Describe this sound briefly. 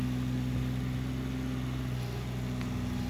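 Kubota KX016-4 mini excavator's three-cylinder diesel engine running steadily while the boom and arm are worked.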